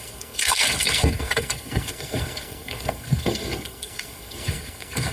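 Knocks and bumps on a fishing boat's deck as someone moves about and handles gear: a short rush of noise about half a second in, a hard thump just after it, then scattered softer knocks.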